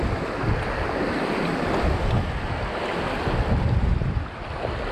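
Whitewater river current rushing and splashing around a kayak, with wind rumbling on the microphone in uneven gusts.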